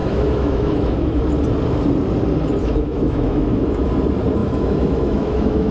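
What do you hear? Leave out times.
Diesel engine of a Mack Granite snowplow truck running steadily under load while plowing, heard from outside the cab with a heavy rumble of wind on the microphone.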